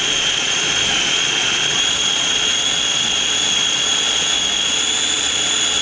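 KitchenAid mini food processor motor running steadily with a high whine, churning heavy cream that has separated into butter and buttermilk. Near the end it is switched off and the whine falls quickly to a stop.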